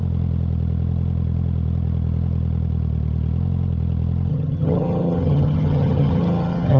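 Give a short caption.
A 2019 Honda CB650R's inline-four through an Akrapovic Racing Line titanium exhaust. It revs up briefly.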